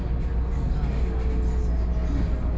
Keelung, Taiwan - On the train
Keelung City, Taiwan